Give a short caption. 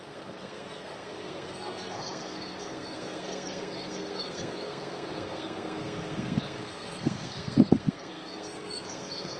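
Trackside outdoor ambience: a steady background hiss with small birds chirping throughout.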